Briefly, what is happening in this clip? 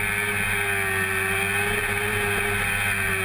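1988 Honda CBR400RR's inline-four engine at racing revs, its pitch climbing and dropping in steps as it is shifted up and down through the gears, under steady wind noise.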